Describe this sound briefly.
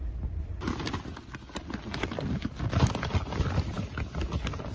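A plastic bag full of cartridges being handled.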